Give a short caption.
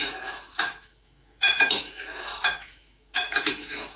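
Pizza-cutter wheel rolling through set jelly and scraping and clinking against the bottom of a cut-glass bowl, in repeated short strokes with brief pauses between them.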